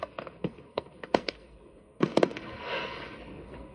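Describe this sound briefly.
Fireworks display.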